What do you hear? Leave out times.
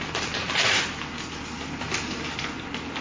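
Crinkling plastic cello bag and rustling paper mailer being handled and folded while a sticker order is packed, in irregular crackles and light taps.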